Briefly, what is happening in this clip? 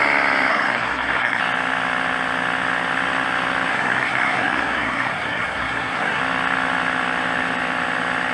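Paramotor engine and propeller running steadily in flight.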